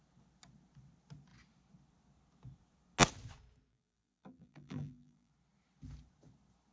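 A single sharp, loud bang about three seconds in that rings on briefly, followed by a cluster of lighter knocks and thuds and one more knock near the end.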